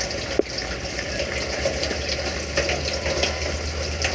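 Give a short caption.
Steady rain falling, an even hiss.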